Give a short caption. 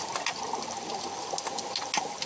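Underwater sound of a scuba diver breathing through a regulator.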